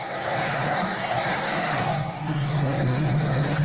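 Electric drill running steadily as it bores into the wooden headstock of a homemade electric arpeggione. The motor's whine sags and recovers in pitch several times as the bit bites into the wood.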